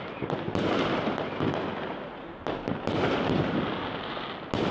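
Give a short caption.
Aerial firework shells bursting in a continuous display.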